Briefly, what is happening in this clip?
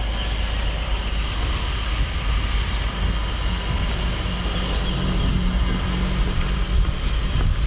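Outdoor background noise: a steady low rumble.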